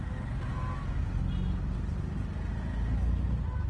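Auto-rickshaw engine running with a steady low rumble, heard from inside the open-sided cab amid street traffic. There are two brief faint beeps about one and one and a half seconds in.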